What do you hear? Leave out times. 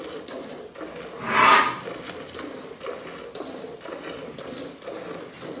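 Cow being milked by hand: quick alternating squirts of milk into a steel pail already full of foamy milk, a steady rhythmic swishing.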